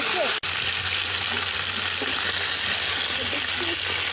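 Fish frying in hot coconut oil in a deep pot, sizzling steadily, as a wooden spatula stirs and turns the pieces. The sound drops out for an instant about half a second in.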